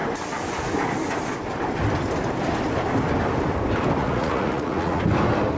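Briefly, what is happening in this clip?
Sawmill log-infeed conveyors running.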